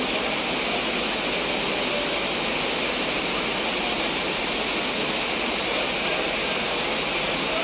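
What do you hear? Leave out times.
Steady din of a covered bus terminal: bus engines idling under the roof, with crowd chatter mixed in.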